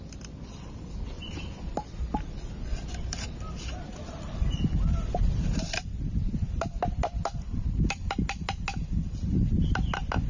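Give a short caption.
A bamboo tube being cut by hand, in bursts of quick rasping strokes.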